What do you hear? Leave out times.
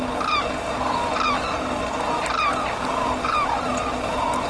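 A flock of hooded cranes calling.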